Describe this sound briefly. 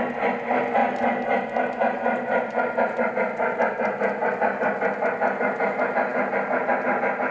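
O scale model of Chesapeake & Ohio Allegheny steam locomotive No. 1650, its onboard sound system playing a steady steam-exhaust chuff.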